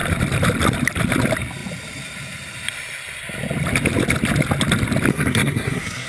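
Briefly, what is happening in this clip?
Scuba diver breathing through a regulator.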